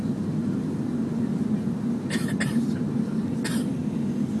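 Steady low cabin noise of a Lufthansa Airbus A380 climbing out after takeoff: its Rolls-Royce Trent 900 engines and the airflow, heard from inside the cabin. Over it, a few short sharp noises: two close together a little past two seconds in, and one more about a second later.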